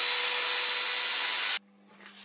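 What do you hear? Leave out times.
Green Bosch handheld router spinning up.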